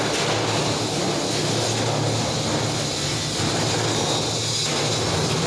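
Steady low machine drone with a hiss over it, growing a little louder about four and a half seconds in.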